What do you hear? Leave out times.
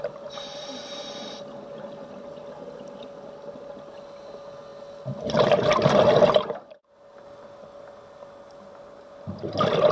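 Scuba diver breathing through a regulator underwater.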